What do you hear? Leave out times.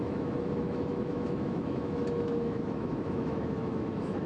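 Airbus A320 cabin noise heard from a seat over the wing as the plane rolls on the ground after landing: the twin jet engines' steady roar and rush, with a tone that slowly falls in pitch.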